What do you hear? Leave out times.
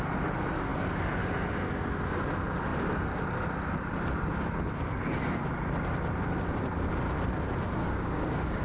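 Motorcycle engine running steadily while being ridden along the road, under a loud, even rush of wind noise on the microphone.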